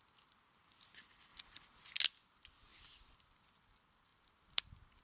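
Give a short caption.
Small campfire of twigs and split wood crackling, with scattered sharp pops.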